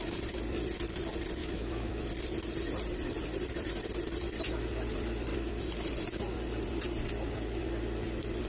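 Sewing machine running steadily, stitching satin, with a low constant motor hum and a fine even stitching noise.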